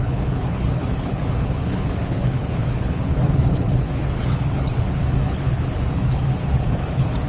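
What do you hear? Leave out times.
A steady low machine hum, with scattered short crackles and ticks of masking tape being peeled off painted metal parts.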